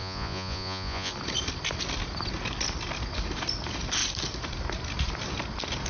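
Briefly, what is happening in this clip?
Footsteps and a wheeled shopping trolley rolling over a paved path.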